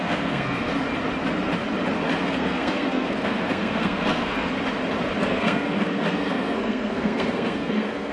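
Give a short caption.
Steam-hauled passenger train on the West Somerset Railway crossing a stone bridge overhead.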